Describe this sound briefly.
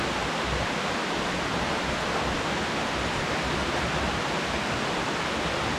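Steady rain falling on leafy trees, an even, unbroken hiss.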